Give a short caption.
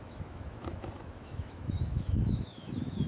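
Insects buzzing steadily in the background.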